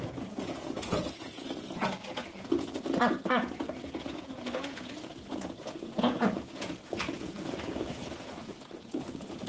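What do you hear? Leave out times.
Several white domestic ducks feeding together from a pan, a steady clatter of bills dabbling in the feed, with a few short quacks now and then.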